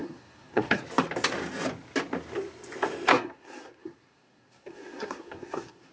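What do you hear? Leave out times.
Plastic car console parts being handled and fitted together: irregular clicks, knocks and rubbing of hard plastic.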